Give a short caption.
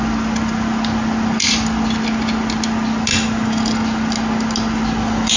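Small tools and parts of a Samsung Galaxy Note 4 clicking and tapping as the phone is taken apart.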